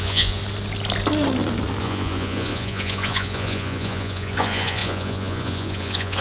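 Water dripping and trickling from a wet carp weigh sling as it hangs from the scales with the fish inside, in scattered small drips over a steady low hum.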